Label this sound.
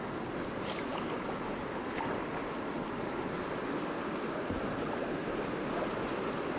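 river rapids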